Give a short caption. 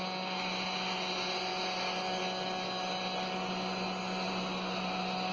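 Router spindle of a Maslow CNC running steadily while its bit cuts a slot through plywood: a constant motor hum under a rough, wavering cutting noise.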